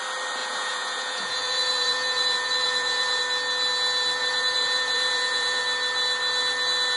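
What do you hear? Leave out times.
Wood router switching on and spinning up to a steady high whine, running in a home-built drawer-slide CNC machine as it cuts into pine.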